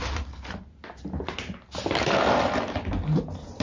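Plastic packaging rustling and crinkling as bags are handled inside a cardboard box, with a longer, louder stretch of crinkling about two seconds in.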